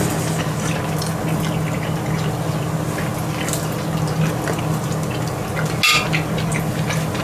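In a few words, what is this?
eating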